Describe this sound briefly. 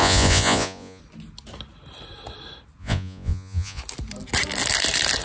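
Foil wrappers of Topps Chrome baseball card packs being torn open and crinkled by hand, in four long bouts of crackling with short pauses between them.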